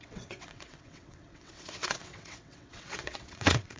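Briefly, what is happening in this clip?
Plastic cling film crinkling and crackling as it is pulled off the roll and wrapped tightly around a package.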